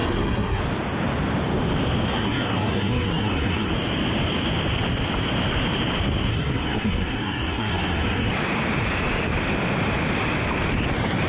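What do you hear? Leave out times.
Whitewater rapids of a boulder-strewn mountain creek rushing, loud and steady and close to the microphone, the tone of the rush shifting abruptly a few times.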